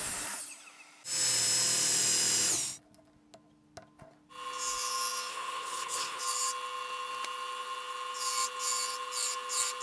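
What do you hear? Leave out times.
Small wood lathe running with a steady whine while a hand-held turning tool cuts a small wooden knob, the cuts coming as repeated scraping, rasping bursts.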